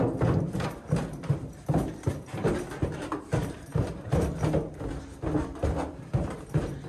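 Footsteps going down steep wooden steps in a narrow stone tunnel, at about two steps a second.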